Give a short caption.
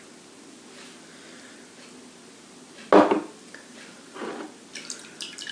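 Milk mixture ladled from a glass bowl into small glass yogurt jars: dribbling liquid and light clinks of glass.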